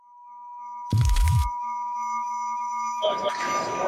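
A steady 1 kHz reference tone fades in, with a loud low thump about a second in lasting about half a second. A little after three seconds the tone cuts off and the chatter of a crowded hall takes over.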